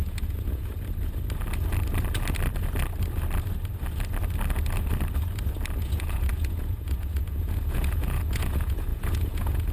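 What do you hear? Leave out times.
An off-road 4x4 drives slowly down a gravel dirt track, heard from inside the cab. The engine and drivetrain make a steady deep rumble, with scattered small clicks and rattles throughout.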